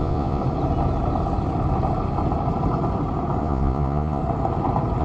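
Van engine running steadily as the van drives away.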